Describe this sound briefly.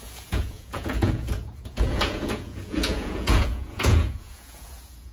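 Curved sliding doors of a travel trailer's corner shower being slid along their track and handled.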